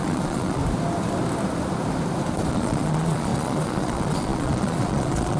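Oga-binchotan charcoal burning in chimney starters heated by alcohol stoves: a steady hiss of flame, with a sharp crackle about two and a half seconds in and another near the end.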